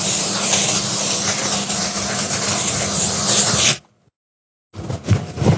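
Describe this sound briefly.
Hand-held aerosol can of smoke spray hissing in one long continuous burst, laying haze into the air.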